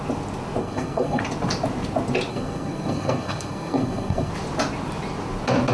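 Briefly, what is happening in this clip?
Wooden spoon stirring thick risotto in a copper saucepan: soft scraping with light scattered clicks.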